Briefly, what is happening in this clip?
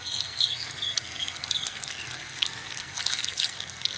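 Water pouring steadily from a hose into a plastic tub and splashing as ducklings swim in it, with short high peeps from the ducklings now and then.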